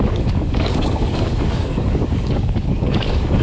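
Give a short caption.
Wind rushing over the microphone of a mountain bike riding down a trail, over a steady low rumble of tyres on the ground, with faint small knocks.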